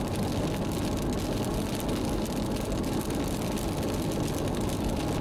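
Loud, steady wind and road noise inside a car moving at highway speed through a storm, with rain spattering on the windshield as many small irregular ticks. The noise drops off abruptly just before the end.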